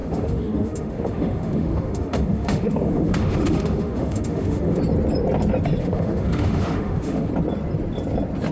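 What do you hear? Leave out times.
Wheels of a narrow-gauge battery-electric locomotive and four-wheeled wagon rolling along the rails, a steady rumble with frequent sharp clicks from rail joints and the points.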